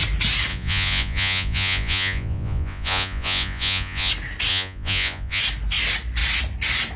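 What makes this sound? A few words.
spray can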